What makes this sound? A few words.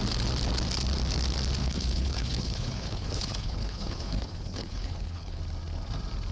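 ATV engine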